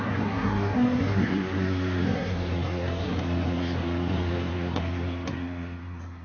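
A motor engine running steadily nearby, then fading away over the last second or two.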